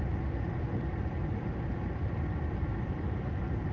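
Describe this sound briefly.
Inside a KiHa 261 series 5000 diesel railcar: the diesel engine and running gear make a steady, loud drone, with low rumble and several constant engine tones that neither rise nor fall.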